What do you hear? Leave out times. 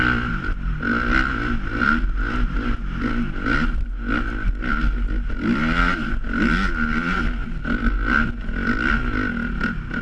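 Dirt bike engine running under load, revving up and down repeatedly with the throttle, with a steady high whine alongside.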